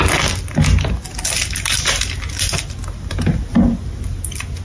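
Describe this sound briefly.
Soaked, mushy Palmolive bar soap being squeezed and crumbled by hand in a tub of soapy water, giving soft wet crunching and crackling.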